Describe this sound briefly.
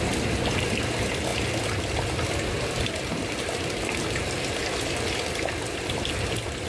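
Steady rain falling on a roof, an even hiss of drops, with a low rumble that swells and fades now and then.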